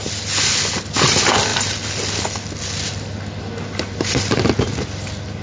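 A plastic bag crinkling and rustling as hands rummage in it, with small hard plastic tricycle parts clicking and knocking against each other. There is a cluster of sharp clicks near the start and another around four and a half seconds in.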